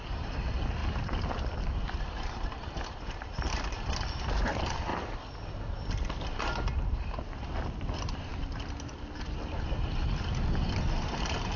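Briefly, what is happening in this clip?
Wind buffeting the microphone of a helmet-mounted action camera during a fast downhill mountain-bike descent.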